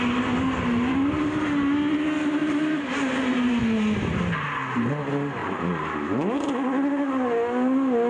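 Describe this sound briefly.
Rally car engine revving hard at a stage start.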